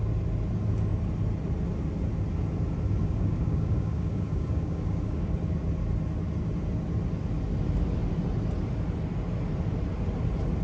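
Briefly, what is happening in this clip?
Car driving along the road: a steady low rumble of tyre, road and engine noise.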